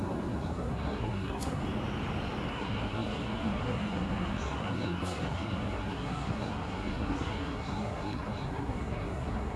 Area around Blackwell Forest Preserve
Birds, fisherman, wind, water